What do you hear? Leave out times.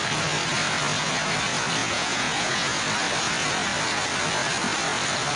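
Heavy tropical rain pouring steadily onto leaves and the ground, a dense even hiss with no letup.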